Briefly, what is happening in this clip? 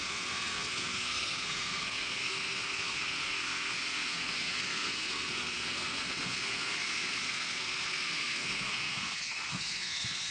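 A rental go-kart's small engine running flat out over a steady rushing noise, its pitch slowly rising and falling with the throttle.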